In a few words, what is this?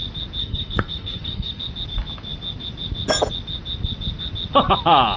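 toy tractor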